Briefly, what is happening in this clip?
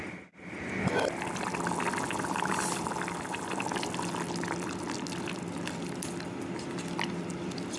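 Soup bubbling at the boil in a steel pot.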